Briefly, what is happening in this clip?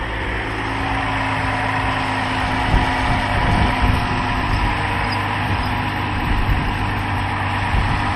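Dodge Charger's 3.6-litre V6 idling steadily, run after the coolant refill so the coolant circulates through the new thermostat.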